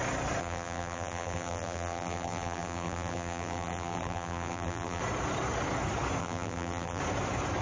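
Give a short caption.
The Cummins diesel engine of a 2009 International ProStar day cab truck idling steadily.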